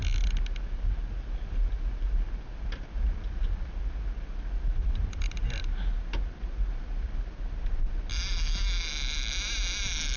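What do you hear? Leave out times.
Fishing reel's drag buzzing in several bursts.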